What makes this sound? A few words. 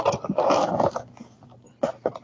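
plastic wrapping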